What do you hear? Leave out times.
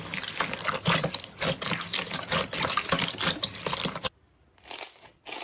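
Beaded crunchy slime squeezed and pressed by hand, giving a dense, loud crackle.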